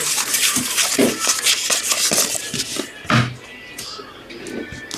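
Trading cards being handled in plastic sleeves: a dense rustle of card and plastic sliding against each other, with small clicks, for about three seconds. Then one sharp tap, the loudest sound, and only faint handling after it.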